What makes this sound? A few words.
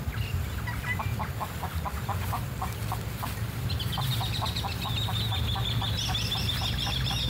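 chicken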